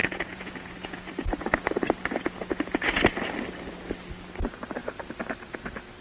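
A horse galloping on dirt: a quick, uneven run of hoofbeats, with a louder rush of noise around three seconds in.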